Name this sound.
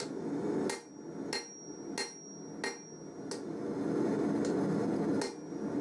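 hammer on anvil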